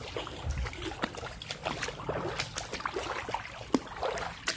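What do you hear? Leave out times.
Footsteps wading along a shallow creek: irregular splashes and sloshes of water with each step.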